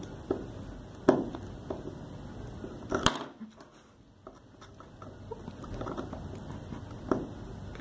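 Small screwdriver working a tiny screw out of a plastic device case: scattered light clicks and taps of the tip in the screw head and of fingers handling the casing. The sharpest click comes about three seconds in, followed by a brief hush.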